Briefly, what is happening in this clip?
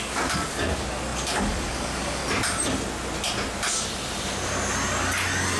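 CNC machining centre drilling the rocker-cover bolt holes in a Rover V8 cylinder head.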